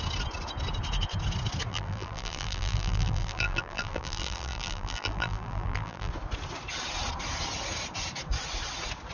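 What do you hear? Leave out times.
Steel brake pad carrier and brake pads being handled and worked by hand. Faint rubbing and scraping of metal parts, with a few sharp clicks scattered through.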